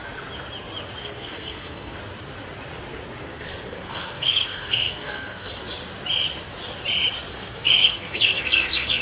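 Red-vented bulbul singing: a few faint notes at first, then loud short phrases about a second apart from about halfway, ending in a rapid run of notes near the end.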